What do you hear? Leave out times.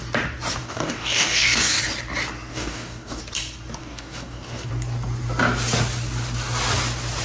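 Cork wallpaper being smoothed onto a wall by hand to work out the air pockets: scattered light taps and clicks and a few longer rubbing sounds. A steady low hum runs underneath.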